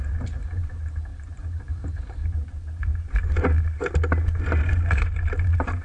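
Wind buffeting the camera's microphone on a sailboat under way, over the wash of water along the hull. Scattered knocks and clatter of gear and crew on deck come most thickly about three and a half to five seconds in.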